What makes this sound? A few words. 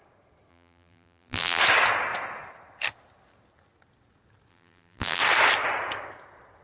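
rifle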